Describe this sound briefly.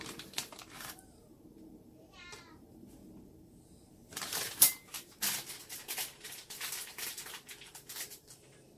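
Small plastic packet rustling and crinkling in bursts, with scattered light clicks and taps, as mini marshmallows are handled and dropped onto a glass of chocolate drink.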